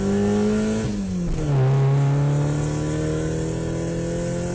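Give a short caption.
Vehicle engine sounds in several cuts.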